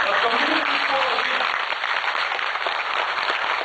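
Audience applauding, a dense steady clatter of many hands. A man's voice is briefly heard over it in the first second.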